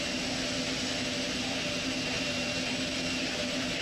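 Steady hiss with a faint low hum and a faint high tone that stops near the end: the background noise of the launch broadcast audio between announcements.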